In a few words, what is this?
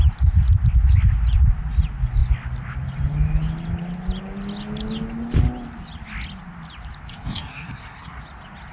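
birds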